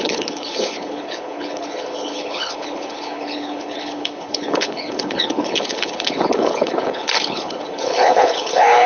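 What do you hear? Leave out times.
Hands working foam pieces with a utility knife on a plastic cutting mat: scattered rustling, scraping and small clicks.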